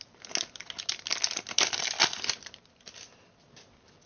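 Clear plastic wrap around a stack of trading cards in rigid plastic holders crinkling as hands pull it away: a quick run of crackles for about two and a half seconds, then a few faint ones near the end.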